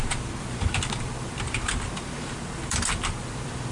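Computer keyboard typing: soft keystroke clicks in short, uneven clusters, one near the start and another about three seconds in.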